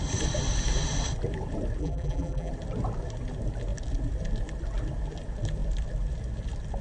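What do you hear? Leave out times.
Underwater recording.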